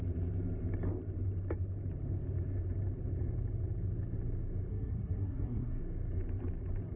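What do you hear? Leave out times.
Scooter engine running steadily at cruising speed under the riding camera, with little change in speed.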